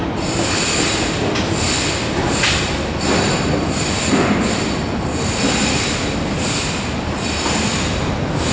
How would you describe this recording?
Sound of construction, Zoom H4n + Rode NT4